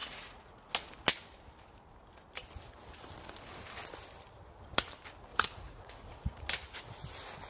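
Bone-dry dead twigs and small sticks snapped by hand for kindling: about nine sharp cracks at irregular intervals.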